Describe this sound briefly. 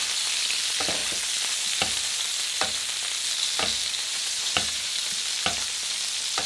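Veal sweetbreads sizzling in foaming butter in a frying pan as they are basted, with the butter kept at a foam without browning.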